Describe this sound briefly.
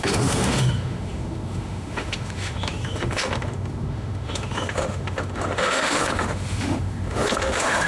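Hand tools working on a Jeep's rear axle and brake assembly: short, irregular runs of ratchet clicking and metal clinks, about ten bursts in all.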